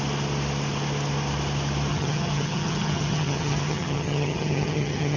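Outboard motor of a fiberglass panga running steadily at speed, with water spray rushing along the hull.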